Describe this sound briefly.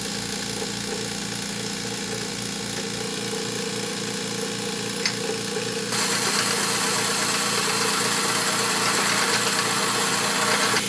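Wood lathe running with a steady motor hum while a gouge cuts the foot off an epoxy resin bowl, with scraping cutting noise that comes and goes.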